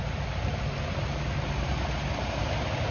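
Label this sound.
waterfall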